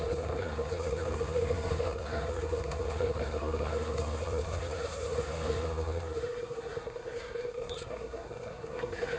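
Motorcycle engine running at a steady low speed along a dirt trail, its low pulsing drone easing off about two-thirds of the way through, with a steady whine throughout.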